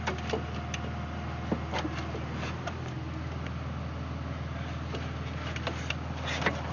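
Scattered light clicks and taps of metal parts as a catch-can mounting bracket and bolt are fitted by hand in an engine bay, over a steady low hum.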